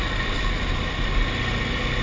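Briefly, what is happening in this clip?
Motorcycle engine running steadily while riding at low road speed, with wind and road noise on the bike-mounted camera's microphone.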